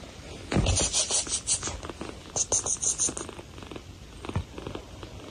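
Soft scratching and rustling on fabric in two short flurries, about half a second in and again about two and a half seconds in, with a few faint ticks between. The quiet is otherwise unbroken.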